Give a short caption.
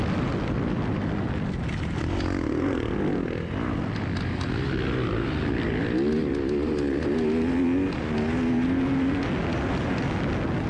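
2019 Yamaha YZ250F four-stroke single-cylinder engine revving up and falling back several times as the rider works the throttle and gears, with wind rush over the helmet-mounted camera. Light clicking from the camera's unlatched back case rattles over it.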